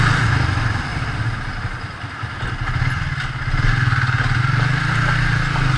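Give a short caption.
Motorcycle engine running at low road speed over a broken, potholed gravel road, with some clatter from the rough surface.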